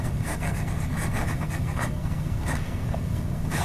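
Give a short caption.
Fountain pen nib scratching across notebook paper in a run of short handwriting strokes with brief pauses between them; the nib is a medium ground to a cursive italic.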